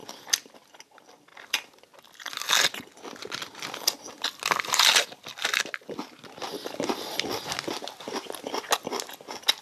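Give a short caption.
Close-up crunching and chewing of crispy deep-fried pork belly crackling, in repeated bouts of sharp crackles. At times there is also the crinkling and tearing of crisp lettuce leaves being torn by hand.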